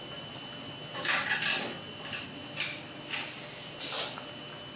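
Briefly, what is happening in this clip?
3 mm hex key turning out the hex screws that hold an espresso machine's main circuit board.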